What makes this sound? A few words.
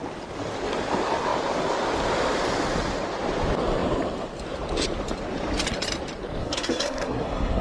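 ocean waves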